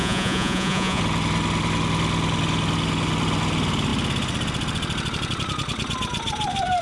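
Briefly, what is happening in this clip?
Yamaha EF4500iSE inverter generator's engine running steadily.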